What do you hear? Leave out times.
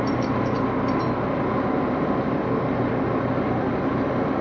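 Old lathe's drive running steadily, a constant mechanical hum made of several steady tones, with a few light metallic clicks from the part and chuck being handled.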